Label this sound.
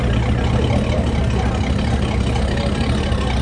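engine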